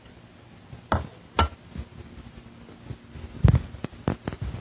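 A few scattered light knocks and clinks, about seven in all, with the loudest near the end.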